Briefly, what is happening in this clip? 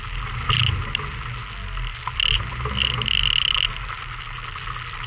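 Fiat Panda 4x4 driving over a rough dirt track: steady engine rumble with constant rattling, knocking and crunching from the bumpy ground and the car.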